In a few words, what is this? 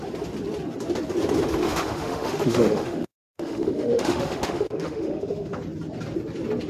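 pigeon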